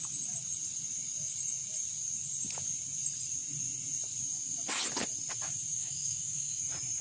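Insects chirring in a steady high-pitched drone, with one sharp knock about four and a half seconds in.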